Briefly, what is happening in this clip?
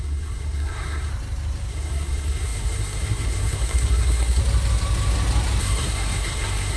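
Citroën CX 25 GTI Turbo 2's turbocharged 2.5-litre four-cylinder engine idling steadily with a low rumble. Three sharp clicks come at intervals over it.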